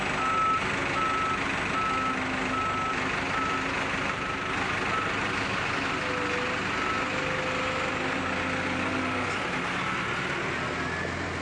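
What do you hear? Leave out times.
Diesel engines of a wheeled rail excavator and an articulated dump truck running steadily.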